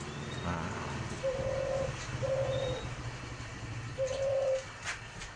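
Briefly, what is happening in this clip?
Caged doves (puter and tekukur) cooing.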